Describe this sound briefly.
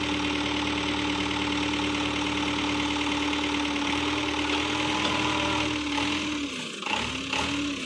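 Backhoe loader engine running at a steady low speed.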